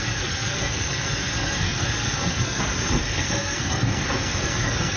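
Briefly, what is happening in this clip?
Steam locomotive heard from its own footplate: a steady hiss of steam over a continuous low rumble.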